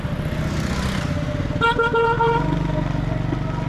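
Motorcycle engine running steadily at riding speed. About two seconds in, a vehicle horn gives a quick burst of short beeps.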